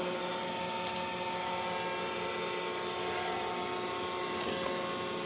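iRobot Roomba i3 robot vacuum running as it drives across the floor: a steady motor hum and whine over vacuum and brush noise, heard from a camera riding on top of it.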